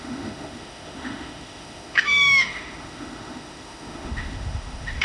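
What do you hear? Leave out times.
Black woodpecker calling.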